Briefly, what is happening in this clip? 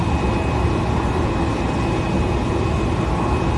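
Steady loud drone of a parked jet aircraft's turbine, with a constant high whine over it.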